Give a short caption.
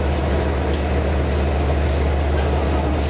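EMD-engined CFR class 64 ('GM') diesel-electric locomotive running at a standstill or crawl, its diesel engine giving a steady, loud low drone.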